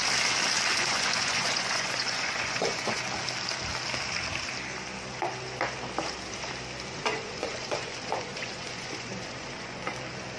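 Spinach stems, onion and garlic sizzling in a nonstick pan with hot water added, the hiss slowly dying down. A wooden spatula stirs and knocks against the pan several times in the middle of the stretch.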